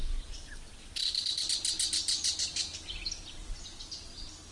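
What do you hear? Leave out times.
Wild bush calls.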